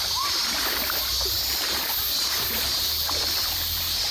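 Shallow river water running over pebbles: a steady rushing with a low rumble underneath.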